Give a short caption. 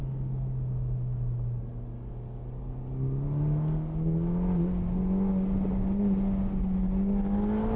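Ferrari Roma Spider's 3.9-litre twin-turbo V8 heard from the open cockpit while driving. The engine note sinks as the revs drop.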